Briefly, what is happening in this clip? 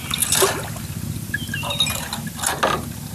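Water lapping and trickling against a small boat's hull, over a steady low rumble.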